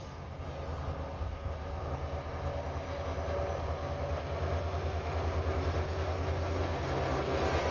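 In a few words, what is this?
freight train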